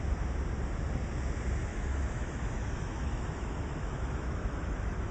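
Steady, loud rushing of falling water from a waterfall.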